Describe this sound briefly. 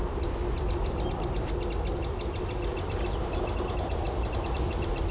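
Young wren calling: a rapid series of high ticking calls in runs, broken by short pauses.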